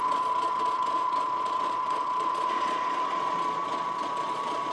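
Hole saw in a drill press cutting steel plate lubricated with tapping fluid: a steady cutting noise with a constant whine, not yet chattering.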